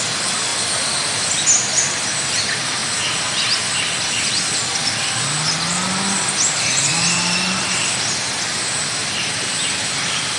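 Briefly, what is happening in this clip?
Outdoor garden ambience: a steady hiss with scattered high chirps from insects and birds, and a distant motor vehicle engine that rises in pitch and drops back several times.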